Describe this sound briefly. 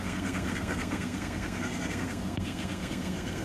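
Stylus tip stroking across the iPad's glass screen while blending, a faint scratchy rubbing.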